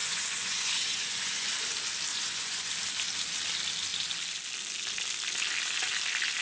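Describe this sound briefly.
Rain falling steadily, a dense crackling hiss.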